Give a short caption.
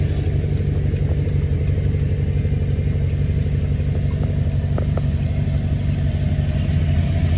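2008 Audi R8's 4.2-litre V8 idling steadily with a deep, even rumble.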